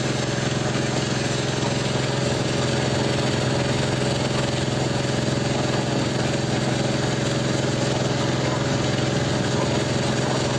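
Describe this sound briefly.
Pressure washer running steadily: the machine's motor and pump hum under the hiss of the high-pressure water jet spraying against the metal tank end.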